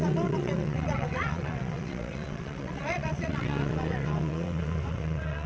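A motor vehicle's engine running close by, a steady low drone, with people's voices talking over it.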